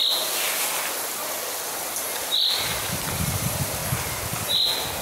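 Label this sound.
bird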